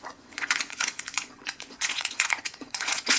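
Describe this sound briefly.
Foil lid of a small plastic dip cup crinkling and crackling as fingers peel it back.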